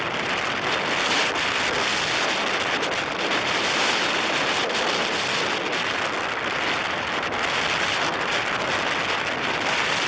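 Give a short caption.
Strong storm wind blowing steadily across the microphone, an even rushing noise with no breaks.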